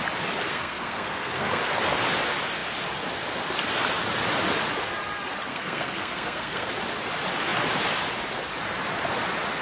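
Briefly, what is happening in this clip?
Small waves washing up on a sandy beach.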